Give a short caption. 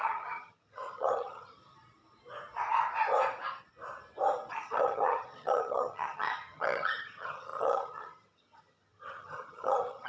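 A dog barking over and over in quick, uneven runs.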